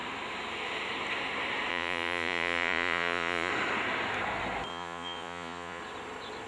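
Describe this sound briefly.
Roadside ambient noise with voices in the background.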